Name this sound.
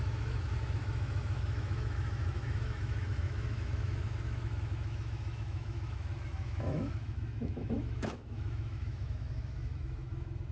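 car engine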